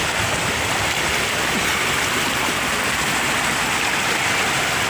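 Steady rushing hiss of heavy rain and running floodwater, even throughout with no distinct events.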